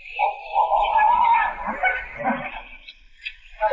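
A woman's drawn-out cry of pain and distress, strongest for about two seconds and then fading into fainter groans.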